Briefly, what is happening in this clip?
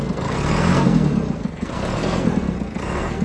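John Deere 555 crawler loader's diesel engine running steadily with an even clatter, just started after years of sitting unused.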